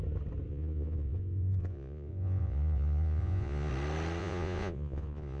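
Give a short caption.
Modified exhaust of a Renault Megane 225's turbocharged 2.0-litre four-cylinder, heard close at the tailpipe under hard acceleration. The engine note climbs through each gear and drops at every shift, over and over.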